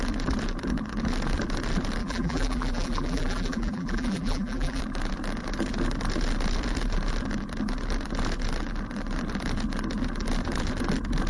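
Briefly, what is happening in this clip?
Bike riding over a bumpy grass path: continuous rumbling and rattling mixed with wind on the microphone.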